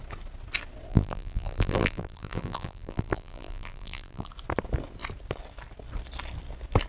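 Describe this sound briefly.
Close-miked chewing and crunching of rice and crispy fried chicken eaten by hand, with steady crackles and clicks.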